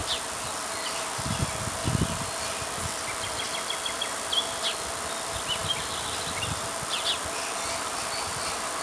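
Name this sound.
ambience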